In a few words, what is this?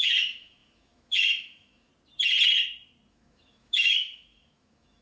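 budgerigar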